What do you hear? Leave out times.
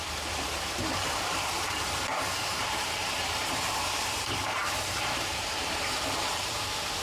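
Crab pieces and masala paste frying in a kadai with a steady sizzle, while a spoon stirs the mix, scraping and clicking against the pan now and then.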